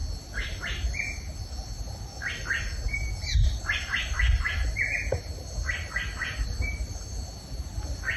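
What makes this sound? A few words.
bird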